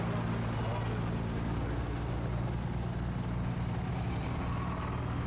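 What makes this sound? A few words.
fire engine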